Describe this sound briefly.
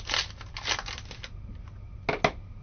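Foil trading-card packs being torn open and crinkled by hand.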